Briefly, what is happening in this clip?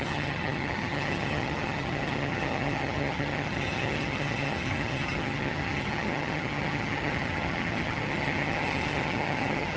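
Inside an MTR K-Train electric multiple unit while it runs: a steady rumble of wheels and running gear on the track.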